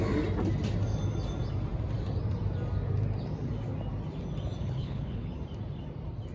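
A steady low rumble of outdoor urban background that fades gradually over the last few seconds, with a crow cawing once about half a second in.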